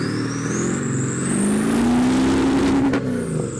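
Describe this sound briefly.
Turbodiesel Duramax V8 revved hard with its exhaust run into a ship horn.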